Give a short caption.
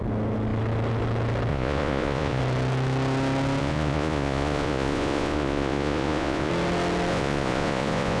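Spec Racer Ford's 1.9-litre Ford four-cylinder engine at racing speed, heard from the open cockpit over a constant rush of noise.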